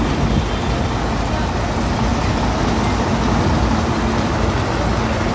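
Diesel engine of a Hino FM heavy truck running at idle, a steady low rumble.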